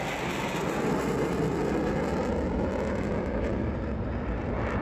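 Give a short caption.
Eurofighter Typhoon's twin EJ200 turbofans in reheat (afterburner) during a display pass: a loud, steady rushing jet noise.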